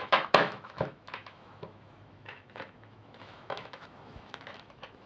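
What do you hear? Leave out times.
A deck of tarot cards being shuffled by hand: irregular bursts of rustling and flicking, with a few sharp taps.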